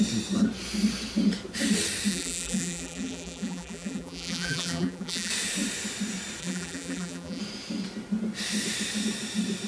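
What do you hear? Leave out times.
A woman in labor breathing heavily through a contraction: long drawn breaths.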